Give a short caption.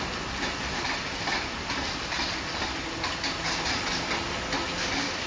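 Diesel train running, a loud low engine rumble over wheel noise.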